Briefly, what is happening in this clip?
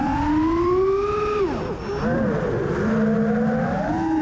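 FPV racing quadcopter's brushless motors and propellers whining from the onboard camera, the pitch rising and falling constantly with the throttle.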